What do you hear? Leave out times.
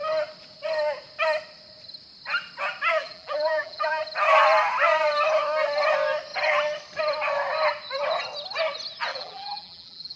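Beagles baying on a rabbit's trail.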